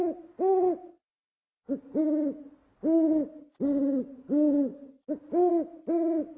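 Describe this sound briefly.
Owl hooting.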